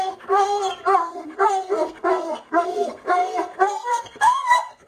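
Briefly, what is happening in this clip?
Dog "talking".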